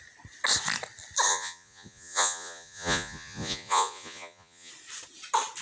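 Newborn baby fussing: a series of short, broken cries, about six, with pauses in between.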